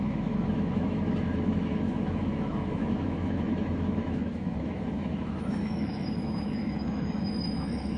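Inside the rear of a 2011 NABI 40-SFW transit bus: its Cummins ISL9 inline-six diesel and ZF Ecolife six-speed automatic transmission running with a steady low rumble. Faint high thin tones come in about five and a half seconds in.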